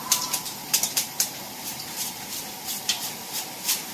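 A kitchen knife chopping a handful of shredded banana blossom: short crisp cuts, unevenly spaced, with a pause in the middle.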